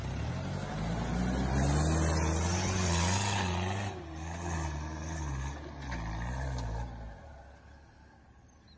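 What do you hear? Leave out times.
First-generation Nissan Terrano 4x4 engine revving hard in repeated surges.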